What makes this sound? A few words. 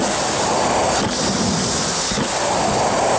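vacuum cleaner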